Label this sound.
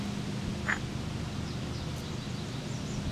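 outdoor ambience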